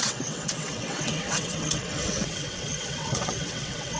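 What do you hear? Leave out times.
Safari vehicle's engine idling, a steady low rumble, with a few sharp clicks scattered through it.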